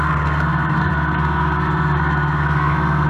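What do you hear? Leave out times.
Cessna light aircraft's piston engine and propeller heard inside the cabin in flight: a loud, steady drone with a deep hum.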